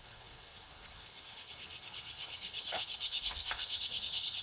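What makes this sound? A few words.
cicada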